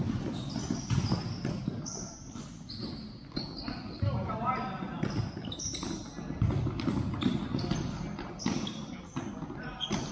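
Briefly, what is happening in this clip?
Futsal match in a large indoor hall: the ball knocks repeatedly as it is kicked and bounces on the court, amid players' shouted calls that echo around the hall.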